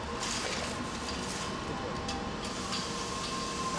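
Pad printing machine running: a steady low mechanical rumble with a few scattered clicks and a faint steady whine.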